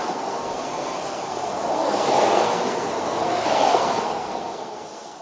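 Fast road traffic passing by: a rushing wash of tyre and engine noise that swells twice as vehicles go past in the middle, then fades away toward the end.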